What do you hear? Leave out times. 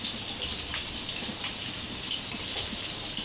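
Scad fish frying in hot oil in a nonstick pan: a steady sizzle with a few scattered pops and clicks, as the cooked fish are turned and lifted out.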